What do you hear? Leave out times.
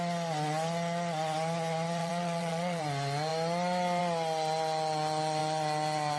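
Two-stroke chainsaw cutting into a palm trunk at high revs, its pitch sagging and recovering again and again as the chain bogs in the wood.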